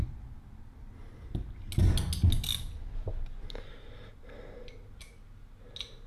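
Metal clicks and clinks of DeWalt reversible ratcheting combination wrenches being handled, with the click of a direction switch being flipped. A cluster of sharper clinks comes about two seconds in, with lighter scattered clicks after it.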